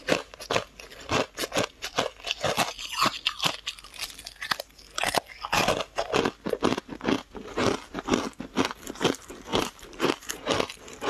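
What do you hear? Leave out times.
Powder-dusted refrozen ice chunks crunched and chewed close to a lapel mic: a rapid, crisp run of crunches that goes on without a break.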